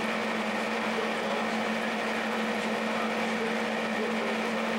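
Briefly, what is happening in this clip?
Steady electrical hum with a low drone and a faint hiss, unchanging throughout: the background noise of running equipment.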